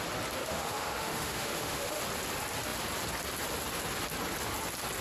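Rain falling steadily: a loud, even hiss flecked with the ticks of single drops.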